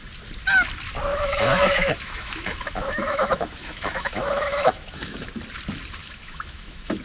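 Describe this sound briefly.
White Chinese geese honking.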